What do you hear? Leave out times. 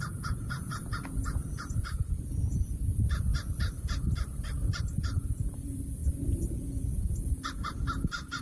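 Crows cawing in repeated bursts of quick calls, over a low steady rumble.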